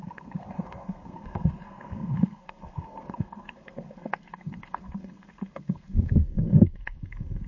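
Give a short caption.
Underwater sound picked up by a camera in a waterproof housing: muffled, with scattered clicks and crackles over a low steady hum.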